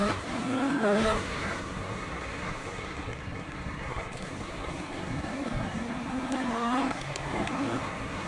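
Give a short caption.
Motocross motorcycles racing, their engines revving up again and again in rising sweeps of pitch as they accelerate out of corners and through the gears.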